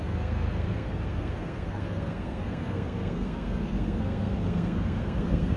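Steady low rumble of outdoor town-square ambience, with faint voices now and then.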